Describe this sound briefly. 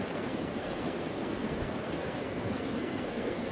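Steady rushing of a mountain stream, an even wash of water noise.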